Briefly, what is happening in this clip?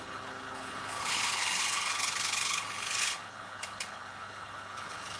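Wood lathe turning chisel cutting a spinning wooden blank.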